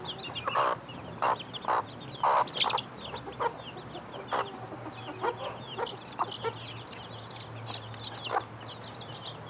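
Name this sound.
chickens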